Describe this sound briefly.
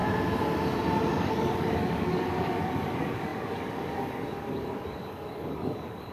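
Central Railway EMU suburban train accelerating out of the station: its electric traction motors whine in several tones that climb steadily in pitch over the rumble of wheels on rail.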